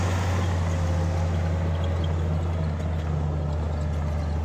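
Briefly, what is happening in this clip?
Diesel engine of heavy earthmoving machinery running with a steady low drone.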